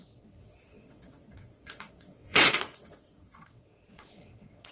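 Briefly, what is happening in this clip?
Plastic toy rifle being cocked and fired over and over.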